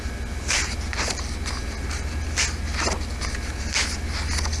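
Pages of a large book being turned and handled: a handful of soft, brief paper rustles over a faint steady low hum.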